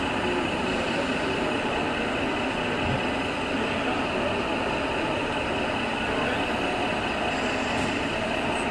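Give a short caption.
Radio-controlled model tractor loader running, its electric drive and hydraulic pump giving a steady whirring hum while it drives up and lifts its loader arm.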